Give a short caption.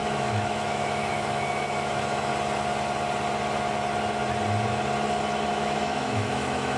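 Tormach CNC mill milling a metal part with an end mill under flood coolant: a steady high whine over an even hiss.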